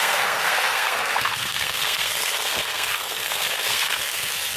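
Cauliflower florets frying in hot oil in a black wok, just dropped in: a loud, even sizzle that slowly eases off as the pieces settle in the oil.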